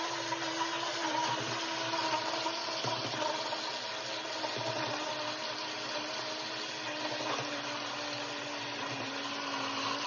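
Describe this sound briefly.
Countertop blender motor running continuously with a steady whine as thick flocão mush is spooned into the egg, oil and sugar batter. The whine sinks slowly in pitch and drops a step further late on: the motor is slowing under the thickening batter, which it soon can no longer blend.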